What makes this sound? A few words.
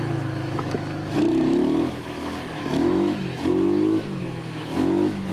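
ATV engine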